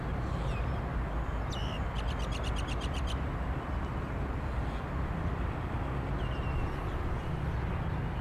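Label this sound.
bird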